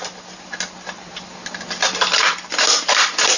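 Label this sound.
plastic toy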